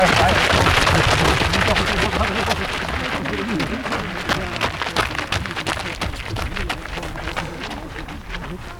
Sound effects > Human sounds and actions
Group Running. Steps. People
Group runnibng on park Recorded that sound by myself with Recorder - H1 Essential